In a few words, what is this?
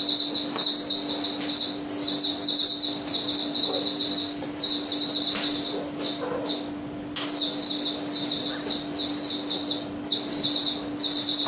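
chirping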